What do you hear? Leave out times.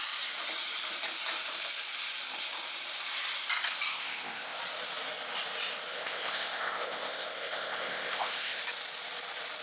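Clams sizzling and bubbling in liquid in a wok over a high gas flame, a steady hiss, with a few light clinks of the metal ladle as it stirs.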